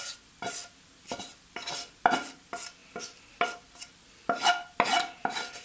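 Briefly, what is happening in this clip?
A wooden spatula scraping and knocking fried onions out of a frying pan into a glass bowl: an irregular run of quick scrapes and taps, several with a short ringing tone.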